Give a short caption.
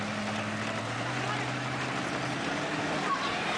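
A 4x4's engine revving hard as it ploughs through deep mud and standing water, heard from inside the cab, with the noise of water and mud splashing against the body and windshield.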